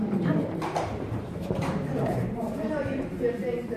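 Indistinct voices talking in the room, with a few sharp clicks about a second and a half apart.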